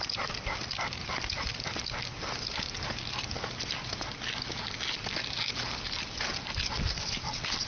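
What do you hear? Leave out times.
Two male Cane Corsos walking on leash along a paved road: scuffing paws and footsteps, with small clinks from the chain and prong collars, an irregular run of short ticks.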